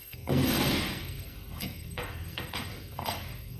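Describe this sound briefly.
Workshop handling noises from fitting a motorcycle brake disc.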